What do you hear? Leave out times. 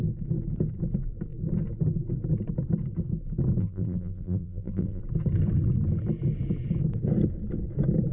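Underwater sound from a diving camera in a river.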